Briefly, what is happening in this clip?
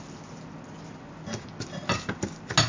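Kitchen cooking sounds: utensils clicking and tapping against cookware over a steady low hiss.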